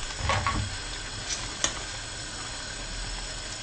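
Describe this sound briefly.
Steel stockpot of blanched karalahana (collard greens) boiling, with water dripping off the leaves as they are lifted out with a wire skimmer.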